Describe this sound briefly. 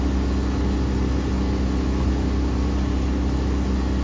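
Vehicle driving on a gravel road, heard from inside the cabin: a steady low drone of engine and tyre noise.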